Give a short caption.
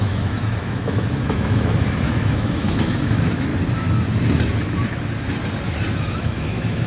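Double-stack container train rolling past at close range: a steady, even rumble of the well cars' steel wheels on the rails.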